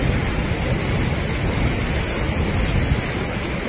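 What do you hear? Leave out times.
Flash-flood water rushing across a road.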